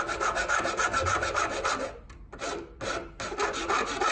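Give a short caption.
Metal hand file rasping back and forth along the edge of a 3D-printed plastic letter-opener blade in quick, short strokes.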